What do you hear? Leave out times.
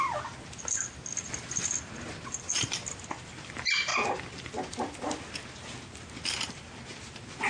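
Chihuahua puppies playing.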